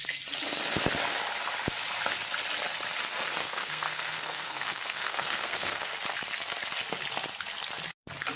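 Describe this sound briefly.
Small whole fish frying in hot oil in a wok.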